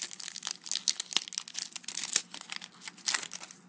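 Shiny plastic wrapper of a Panini Adrenalyn XL trading-card booster pack being torn open and crinkled by hand, a dense run of sharp crackles that thins out near the end.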